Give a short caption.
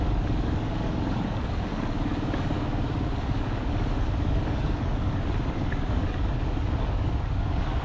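Road traffic: steady engine and tyre noise from vehicles driving on a city street.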